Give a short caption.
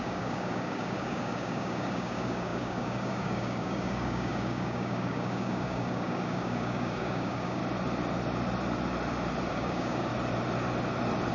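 Marine diesel engine drone from the tug escorting the container ship, a steady low hum under a wash of noise.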